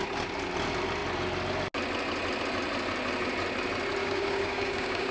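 John Deere 4020 tractor's six-cylinder engine idling steadily with an even running pulse. The sound cuts out for an instant about one and a half seconds in.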